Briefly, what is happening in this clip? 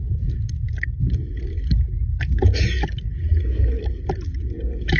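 Water sloshing and gurgling around a camera held half-submerged at the surface, with a steady low rumble and scattered small clicks.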